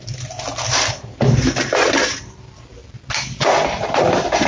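Plastic wrapping and a cardboard box being handled as the box is unpacked, in three rustling bursts with short pauses between them.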